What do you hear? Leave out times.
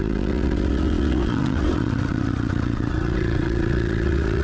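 Enduro dirt bike engine running as it is ridden off-road, revs dropping and picking back up several times as the rider eases off and opens the throttle. It is heard close up from the bike, with a few brief knocks as it rides over rough ground.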